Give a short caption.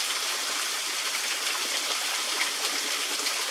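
Small waterfall spilling down a rock face: a steady, even rush of falling water.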